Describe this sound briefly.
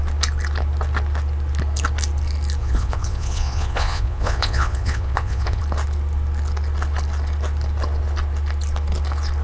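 A person biting and chewing sauced fried chicken, with many short crunches and mouth clicks, over a steady low hum.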